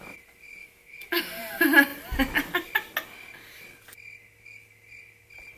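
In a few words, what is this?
chirping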